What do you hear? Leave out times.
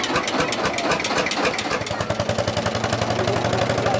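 Lanz Bulldog tractor's single-cylinder two-stroke hot-bulb engine running with a rapid, even knocking beat.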